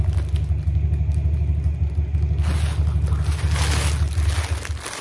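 A steady low motor hum that stops about four and a half seconds in, with plastic packaging rustling briefly around two and a half and three and a half seconds in.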